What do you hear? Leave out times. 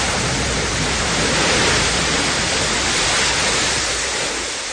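Rocket engine noise from the New Shepard booster's BE-3 engine, a steady rushing roar.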